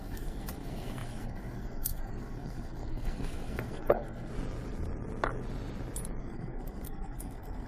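Lit Bunsen burner giving a steady low rush of gas and flame, with a few clinks of glass test tubes being handled. The loudest clink, about halfway through, rings briefly, and a second ringing clink follows about a second later.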